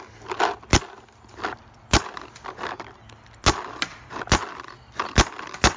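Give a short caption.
Paintball marker firing.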